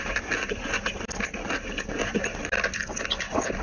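Close-miked chewing and mouth sounds of rice and curry eaten by hand: an irregular run of wet smacks and clicks.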